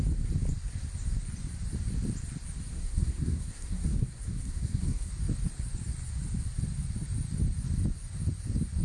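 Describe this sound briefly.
Loud, irregular low rumbling of wind buffeting the microphone, over an insect's high, steady, rapidly pulsing chirr.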